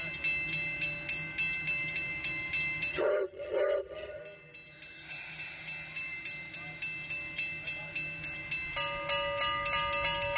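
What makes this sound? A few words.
steam locomotive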